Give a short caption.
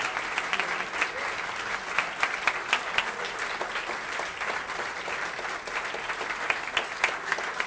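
Audience applauding steadily, a dense patter of many hands clapping, with a few voices calling out.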